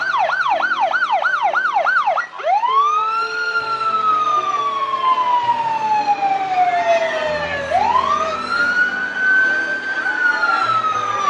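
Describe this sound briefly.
Fire engine siren.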